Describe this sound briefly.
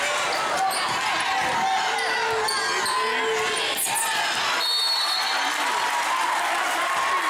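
Basketball game noise in a gymnasium: a crowd of spectators talking and calling out, a basketball bouncing and sneakers squeaking on the hardwood court.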